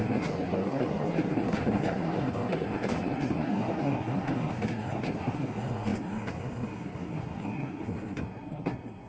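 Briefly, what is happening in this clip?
Severn Lamb custom tourist tram's carriages rolling past on narrow-gauge rail track, with a steady rumble from the wheels and a scatter of sharp clicks.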